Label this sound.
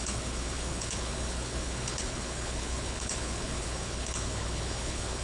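keyboard taps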